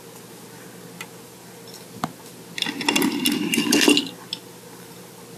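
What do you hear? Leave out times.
Handling noises as small die-cast toy cars are swapped and set down on a tabletop: a few rustling bursts with sharp clicks and taps between them.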